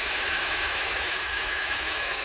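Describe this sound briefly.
Angle grinder with a thin 0.4 mm, 100 mm cutting blade, mounted on a grout-cutting guide, running at full speed while it is pushed along a joint between floor tiles. Its motor note wavers slightly as the blade cuts.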